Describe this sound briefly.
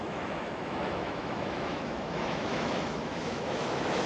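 Twin-engine jet airliner approaching low overhead: a steady rushing engine noise that grows gradually louder and brighter.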